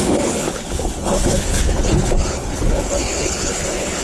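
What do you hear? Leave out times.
Hose-end coil-gun sprayer hissing steadily as it sprays foaming cleaner onto a dirty air-conditioner condenser coil and its louvered panels.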